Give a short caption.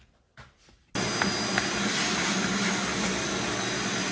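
Vacuum cleaner running steadily with a low hum, its wand sucking dust and debris out of the burner compartment of an old gas wall heater.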